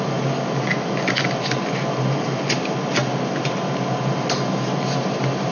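A deck of playing cards being handled and set down on a table: scattered light clicks and snaps of cards, the sharpest one near the end, over a steady low hum.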